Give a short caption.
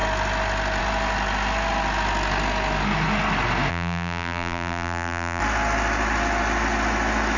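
Massey Ferguson 385 tractor's diesel engine running steadily while pulling a tine cultivator through the soil.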